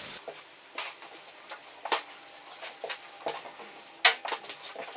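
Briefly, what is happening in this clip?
Blackboard eraser wiping chalk off a chalkboard.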